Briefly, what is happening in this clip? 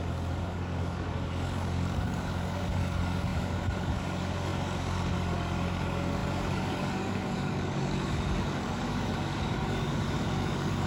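John Deere tractor's diesel engine running under load as it pulls a rotary tiller through wet paddy mud. It grows steadily louder as the tractor comes closer.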